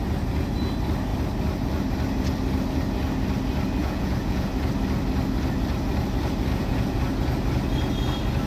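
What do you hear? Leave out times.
Bangladesh Railway diesel locomotive's engine running as it pulls a passenger train out of the station.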